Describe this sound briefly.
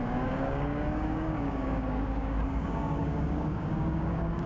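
Ferrari California's V8 engine pulling the car along at low speed.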